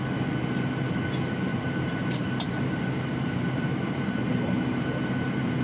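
Steady cabin noise inside a Boeing 737-800 during pushback: a constant low hum with a steady whine over it. A couple of faint clicks come about two seconds in.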